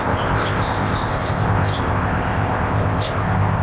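Small birds chirping now and then, short high calls several times a second, over steady outdoor background noise with a low hum.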